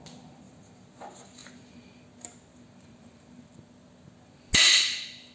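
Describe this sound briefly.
Hammer of an antique Lancaster 16-bore hammer shotgun snapping down in a dry fire.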